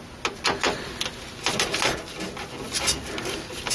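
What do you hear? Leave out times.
Screwdriver tightening a motherboard's mounting screws into the case standoffs: irregular small metallic clicks and ticks as the screws are snugged down a little at a time.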